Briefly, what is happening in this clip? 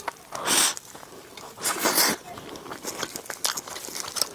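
Close-miked eating of a black bun with a dark chocolate filling: steady chewing with a few louder bites.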